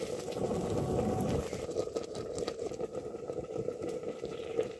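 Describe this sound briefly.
Oil sizzling in a hot metal ladle set in the embers of a wood fire, with crackles from the fire.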